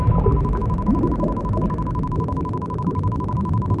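Sound-design drone: a low, rumbling hum under a steady high beep tone that starts just after the beginning and is held without change.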